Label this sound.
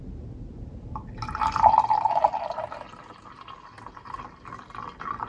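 pouring coffee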